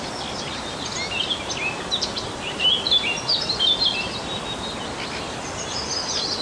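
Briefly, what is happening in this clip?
Songbirds singing and chirping in bursts of quick high notes and trills over a faint outdoor background. A brief low thump sounds late on.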